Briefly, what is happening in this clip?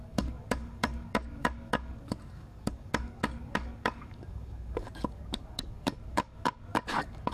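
Cleaver blade scraping the scales off a large whole fish on a wooden chopping block.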